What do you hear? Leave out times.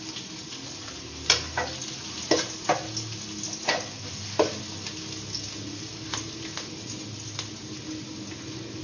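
Chopped onion and garlic sizzling in hot oil in an aluminium pot, with a steady hiss throughout.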